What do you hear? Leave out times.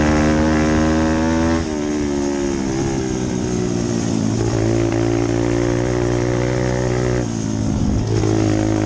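Pit bike engine under way on a gravel track.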